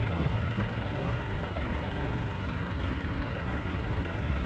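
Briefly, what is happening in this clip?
Truck engine running steadily at idle.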